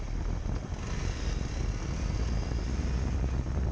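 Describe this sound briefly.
Motorcycle riding on a wet road, heard from a camera mounted low by the front wheel: a steady low rumble of wind and road noise with tyre hiss.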